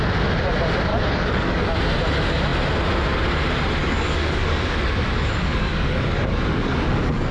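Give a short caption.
Steady engine and road noise heard from inside a moving city bus.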